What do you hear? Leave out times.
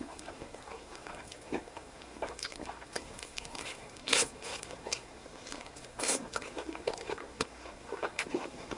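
Close-miked chewing of a bite of pizza crust with arugula: a run of crisp crunches and wet mouth clicks.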